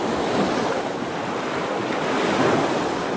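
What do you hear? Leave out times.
Ocean surf: waves washing in and receding.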